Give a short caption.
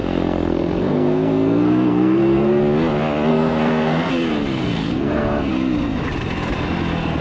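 Dirt bike engine revving hard and easing off over and over as the bike accelerates, shifts and slows through the corners and jumps of a motocross track.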